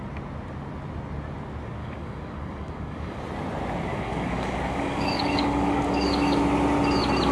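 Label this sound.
vehicle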